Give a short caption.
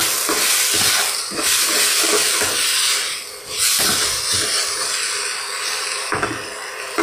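Chopped vegetables sizzling in hot oil in a pan as they are stirred and sautéed, with a few short scrapes and knocks of the stirring.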